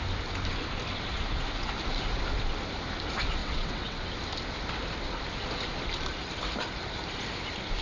At the fishing port, Bird sound, Sound of the waves, tide, Dog barking